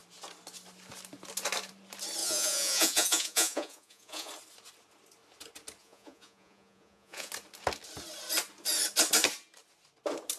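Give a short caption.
Window trim being installed: a pneumatic nail gun firing and wooden casing boards being knocked and handled, heard as a long run of sharp, irregular clicks and knocks.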